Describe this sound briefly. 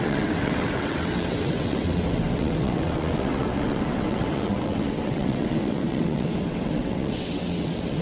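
A passenger train running through the station with a steady rumble of engine and wheels.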